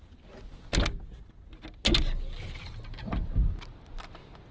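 Two sharp clunks about a second apart, the latches of a pickup truck's camper shell rear hatch being opened from inside, followed by softer knocks and thuds as someone climbs out of the truck bed.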